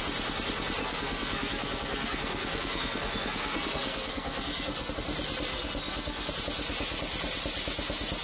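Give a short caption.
Engine-driven circular saw of a homemade mobile sawmill running steadily with a fast, even engine beat.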